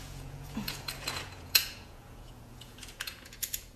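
A scatter of small, sharp clicks and ticks from wire and diode leads being handled and pressed against a connection inside a motorcycle's chrome headlight shell. The loudest click comes a little before the middle, and a few quicker ticks come near the end, over a low steady hum.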